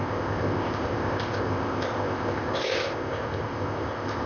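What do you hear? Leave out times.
Eating by hand from a plate: fingers mixing and squishing rice, with a few sharp clinks of dishes.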